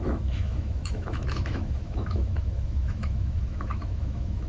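Two people chewing jelly beans with their mouths closed: soft, scattered wet clicks and smacks over a steady low hum.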